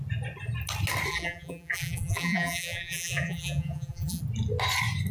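Metal cutlery clinking and scraping against a ceramic bowl as noodles are lifted out. The sharpest clinks come about half a second in, with more around one and a half and four and a half seconds in, over a steady low hum.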